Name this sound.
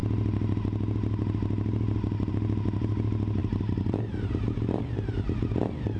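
motorcycle engine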